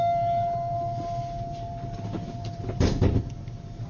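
A single bell-like chime that rings on one steady pitch and fades away over about three seconds. About three seconds in come a loud thump and a few quick knocks, the loudest part.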